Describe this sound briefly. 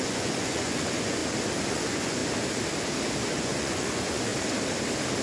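Shallow stream running over stones: a steady rush of water.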